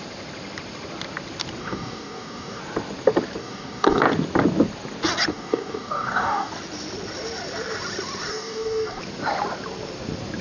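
Knocks and clatter of fishing gear against a plastic fishing kayak as the rod is grabbed from its holder, a cluster of sharp knocks about two and a half seconds in, the loudest about three and a half seconds in.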